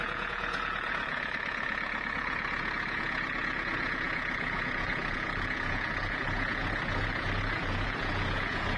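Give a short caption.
Belt-driven engine of a sawmill running steadily, with no cutting under way.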